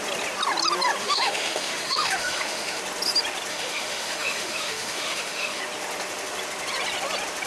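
Hand milking of a Holstein Friesian cow: streams of milk squirting into a steel pail in a steady rhythm, amid short high chirps and squeaks, most of them between a half and two seconds in.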